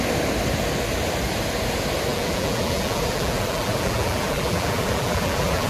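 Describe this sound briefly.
Stream water rushing and splashing over a low stepping-stone crossing, a steady loud rush with no let-up.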